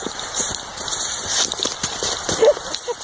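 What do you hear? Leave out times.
A dog nosing and pawing at a ball in snow: many short crunches and crackles of snow, with a few brief vocal sounds from the dog.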